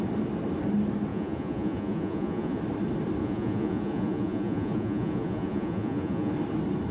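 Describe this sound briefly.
Steady engine and tyre noise of a car driving on a snow-covered road, heard from inside the car.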